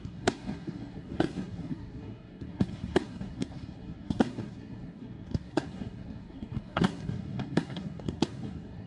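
Fireworks display: aerial shells bursting as about fifteen sharp bangs at irregular intervals, sometimes two or three close together, over a continuous low rumble.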